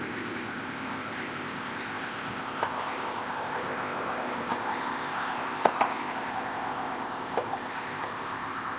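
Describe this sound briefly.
Road traffic passing on a bridge.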